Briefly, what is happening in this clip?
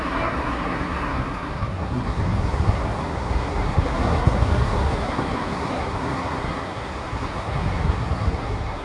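Wind buffeting the microphone over a steady outdoor rushing noise.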